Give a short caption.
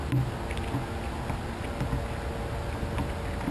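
Irregular small clicks and crunches, a few sharper than the rest, of chipmunks shucking kernels off corn cobs, over a faint steady low hum.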